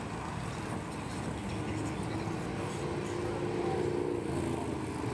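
A stream of large touring and cruiser motorcycles passing one after another, their engines making a steady, dense rumble, with one bike's engine note standing out briefly in the middle.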